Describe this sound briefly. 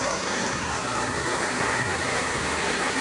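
A steady motor drone with an uneven low rumble beneath it.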